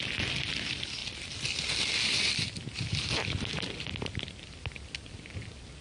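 Dry fallen leaves and twigs rustling and crackling as they are disturbed, with a quick run of sharp snaps about three to four seconds in.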